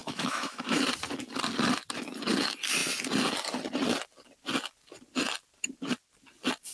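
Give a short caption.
Close-up chewing of a crunchy peanut butter granola bar.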